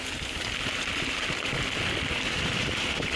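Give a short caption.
Mountain bike rolling down a dirt trail.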